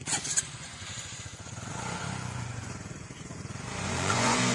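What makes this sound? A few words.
motorcycle engine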